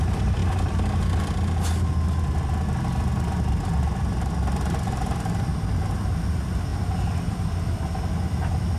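Cabin noise of an Embraer ERJ-145LR slowing on the runway after landing: a heavy, steady rumble from its Rolls-Royce AE 3007 engines and the rolling wheels, with a faint whine dropping slightly in pitch. A brief click about one and a half seconds in.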